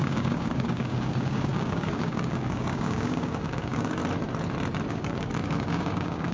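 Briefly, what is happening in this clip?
Several vintage Trans-Am Camaro and Boss 302 Mustang race cars with V8 engines, running loud and steady at low revs as they roll slowly past.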